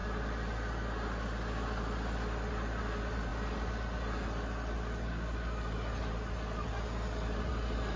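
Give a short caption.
Tractor engine running steadily under load at about 1650 rpm while pulling a 1st Products ND-60T Multi-drill through a planting pass.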